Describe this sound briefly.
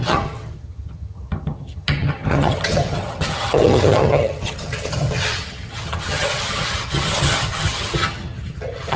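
Hand deburring tool scraping the edges of drilled rivet holes in thin aluminium aircraft skin.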